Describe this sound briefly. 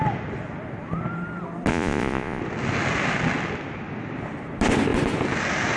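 Fireworks display.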